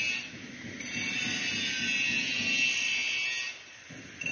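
Outdoor street ambience: a steady high hiss over a rough, rattling rumble, breaking off briefly twice, about half a second in and near the end.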